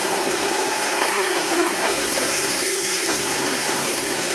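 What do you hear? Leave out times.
K9 heavy-duty dog dryer running steadily: a constant motor hum under a rush of forced air.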